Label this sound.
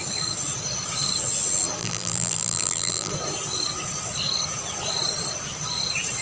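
insects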